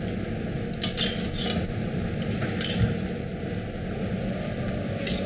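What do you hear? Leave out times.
Metal tongs clinking and scraping against a stainless steel sauté pan as spaghetti is tossed in the sauce.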